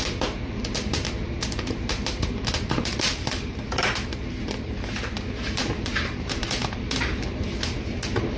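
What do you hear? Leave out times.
Poblano pepper skins crackling and popping as they char and blister over an open gas flame.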